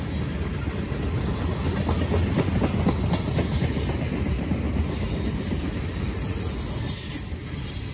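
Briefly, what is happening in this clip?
Loaded freight tank cars rolling past close by, with a steady rumble and the clatter of wheels over the rails.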